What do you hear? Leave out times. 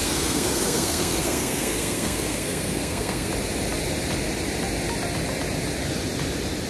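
Water pouring over the top of a closed canal lock gate and falling into the lock chamber below: a loud, steady rushing noise.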